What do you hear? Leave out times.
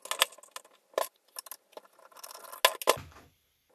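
Small metal clinks and knocks as a metal drill press vise and small metal parts are handled and set down on a work mat.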